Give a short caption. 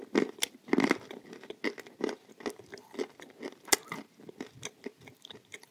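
Close-miked biting and chewing of hard, dry baked clay.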